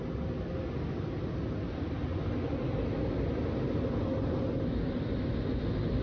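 Steady low roar of a touch-free in-bay car wash's machinery, muffled by the closed car cabin, with a faint steady hum over it.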